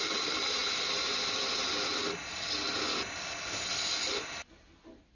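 Turning tool cutting into a spinning cherry blank on a wood lathe: a steady hissing scrape of wood being shaved away. It eases a little about halfway and cuts off abruptly near the end.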